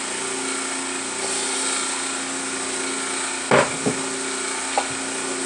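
A steady electrical hum with several faint fixed tones, broken about three and a half seconds in by one sharp knock and then a couple of fainter ticks.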